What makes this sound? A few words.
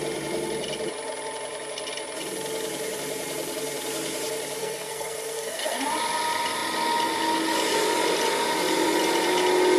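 wood lathe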